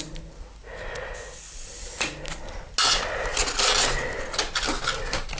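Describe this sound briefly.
Rigid Styrodur foam blocks being handled and rubbed against each other.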